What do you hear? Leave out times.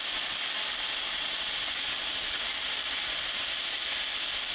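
LNER B1 steam locomotive No. 61306 approaching tender-first with a steady hiss of steam.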